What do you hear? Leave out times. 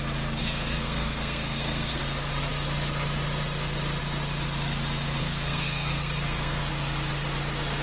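Engine of an EZ Boardwalk portable band sawmill running steadily under load while the band blade saws through a log.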